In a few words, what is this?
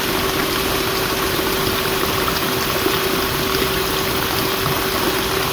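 background noise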